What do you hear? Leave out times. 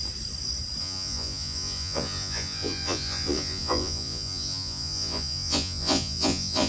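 A hammer driving nails into a wooden roof frame: two quick runs of about eight sharp blows each.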